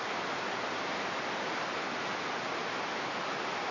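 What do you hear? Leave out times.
Large waterfall: a steady, loud rush of falling water.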